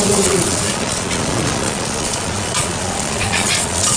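Food sizzling and frying in a hot pan or on a griddle: a steady crackling hiss with scattered sharp pops. A short voice-like sound comes in at the very start.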